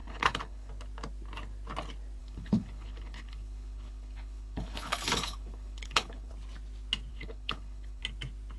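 Scattered small clicks and taps of screwdrivers and small screws as the screws holding a transistor radio's speaker bracket are undone and the tools are laid down. There is a brief rustling scrape about four and a half seconds in, over a steady low hum.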